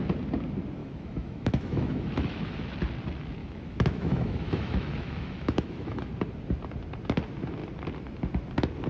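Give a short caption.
A fireworks display.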